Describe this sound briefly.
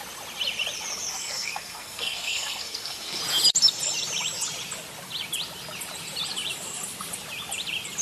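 A chorus of birds chirping and calling, many short high notes overlapping over a steady background hiss.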